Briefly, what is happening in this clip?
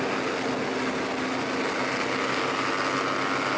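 Christy 6146 FC hovercraft's engine and caged propeller running hard.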